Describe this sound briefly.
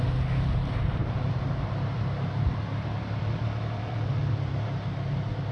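CFMoto 250NK motorcycle's single-cylinder engine running while the bike is ridden, heard through the action camera's own microphone with wind noise.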